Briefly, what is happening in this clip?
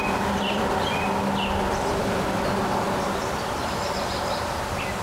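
Outdoor ambience with birds chirping in the background, short high calls scattered throughout.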